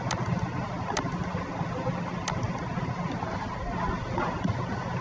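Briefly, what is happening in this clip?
Computer mouse clicking.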